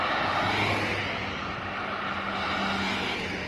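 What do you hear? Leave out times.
Cars passing on a road, their tyre and engine noise swelling and fading.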